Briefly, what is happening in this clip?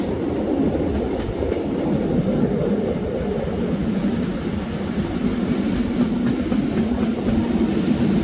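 Swiss Einheitswagen I (EW I) passenger coaches running along the track, heard from an open window: a steady rolling rumble of the wheels on the rails, with occasional sharp clicks as the wheels pass rail joints and switches. Later a steady low hum joins the rolling noise.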